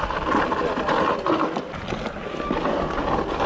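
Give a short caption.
Mountain bike rolling fast down a dirt forest singletrack: a steady rumble of knobbly tyres on dirt.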